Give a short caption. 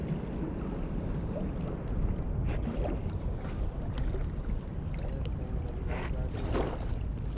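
Steady rush of a fast-flowing river mixed with wind buffeting the microphone.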